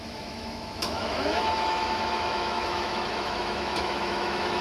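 Graziano Sag 17 lathe with a 6 hp three-phase motor running, then a sharp clunk about half a second in as the spindle drive is engaged, and the headstock gearing spins up, rising in pitch and settling into a steady mechanical whine.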